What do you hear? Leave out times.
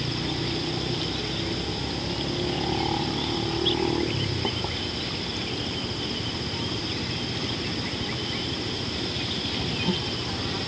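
Outdoor savanna ambience.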